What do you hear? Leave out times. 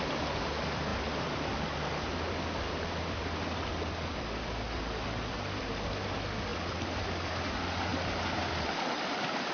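Rocky mountain stream running and splashing over boulders in small cascades: a steady, even rush of water.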